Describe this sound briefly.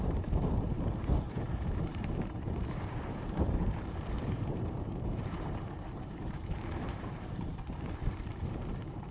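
Wind buffeting the microphone of a rider-mounted camera on a mountain bike moving along a dirt trail, with tyre noise and small rattles and knocks from the bike.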